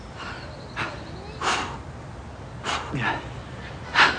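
Joggers breathing hard: five sharp, puffing breaths, roughly one a second, a couple of them carrying a little voice, the loudest near the end.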